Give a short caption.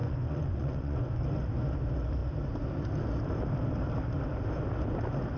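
Steady, loud wind rush over a bicycle-mounted action camera's microphone, riding in a road-race pack at around 25–29 mph.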